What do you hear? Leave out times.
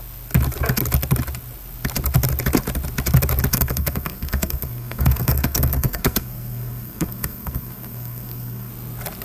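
Typing on a computer keyboard.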